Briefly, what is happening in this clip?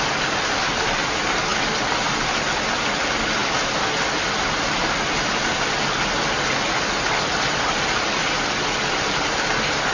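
Steady rainfall.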